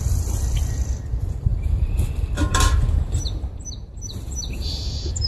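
Low wind rumble on the microphone with a couple of knocks, and small birds chirping a few quick falling notes in the second half; no engine running.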